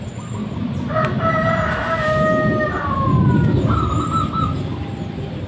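A rooster crowing once, a drawn-out call that falls in pitch at its end, over a low rumble.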